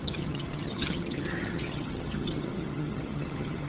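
Water pouring in a steady stream from a jug into a glass bowl of spiced turnip slices, with small splashes as the bowl fills to cover the turnips.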